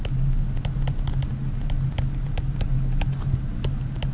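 Stylus tapping and scraping on a tablet screen during handwriting, making irregular light ticks several times a second over a steady low hum.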